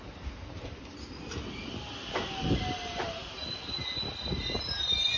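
E257-series electric train rolling along the platform: a low rumble with a few knocks of the wheels over rail joints in the middle, then a high-pitched wheel squeal of several tones at once, building from about three and a half seconds in.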